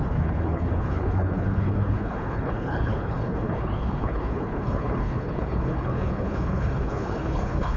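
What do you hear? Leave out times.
Outdoor ambience: a steady low rumble and hiss.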